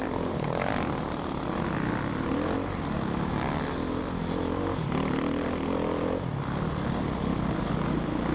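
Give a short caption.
Dirt bike engine running hard over rough ground, its pitch rising and falling with the throttle, heard close up from the bike itself, with other dirt bikes running around it.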